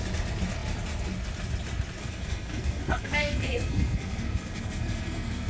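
An engine idling with a steady low rumble, and a person's voice briefly about halfway through.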